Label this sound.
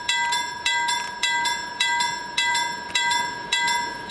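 crossing bell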